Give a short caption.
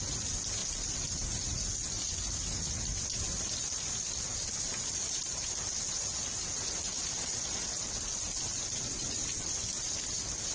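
Heavy monsoon rain falling steadily on gravel, puddles and plants, a constant hiss.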